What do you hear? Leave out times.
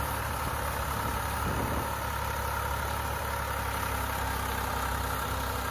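Massey Ferguson tractors' diesel engines running steadily while a front loader works.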